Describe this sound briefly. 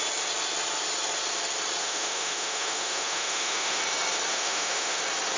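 Wood-Mizer LT40 Wide portable band sawmill cutting steadily through a large sycamore log, one even, unbroken sound with no pauses.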